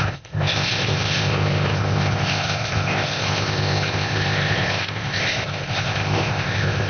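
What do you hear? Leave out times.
Scroll saw running steadily as its blade cuts a thin piece of light walnut, with a constant motor hum under the cutting noise.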